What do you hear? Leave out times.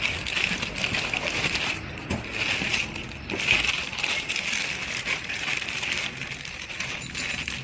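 Clear plastic packaging crinkling and rustling continuously with dense crackles as it is handled, mixed with the scrape and knock of a cardboard box.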